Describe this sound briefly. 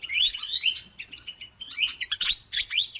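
Sikatan emas, a Ficedula flycatcher, singing.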